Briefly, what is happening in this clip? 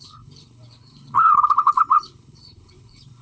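Zebra dove (perkutut) cooing.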